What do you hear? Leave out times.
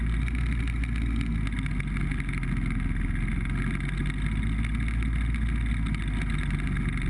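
BBV2+2 hovercraft running under way, its engine and fans loud and continuous.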